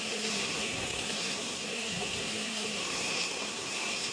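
Electric mixer running steadily with an even motor hum, its beaters churning flour into cake batter in a bowl.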